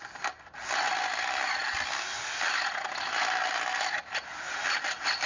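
Handheld electric drill running under load as it bores into the tower base, a continuous rough grinding-rattling noise. It starts in full about half a second in and lets up briefly partway through.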